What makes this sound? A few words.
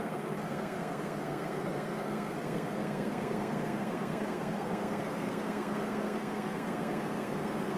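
machinery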